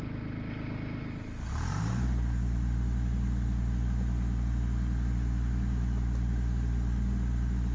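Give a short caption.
Kubota LX2610 compact tractor's three-cylinder diesel running low.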